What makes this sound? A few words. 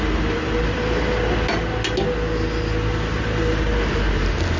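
safety switch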